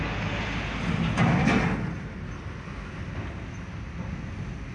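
Road and engine noise heard inside a car driving through a muddy, waterlogged street: a steady low rumble with tyre hiss. About one and a half seconds in, a louder rush rises for about half a second, then falls away.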